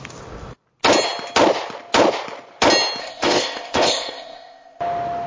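Six quick pistol shots from a 9mm Taurus GX4 XL, about half a second apart, each followed by the ring of a hit steel target. A steady ringing tone lingers near the end.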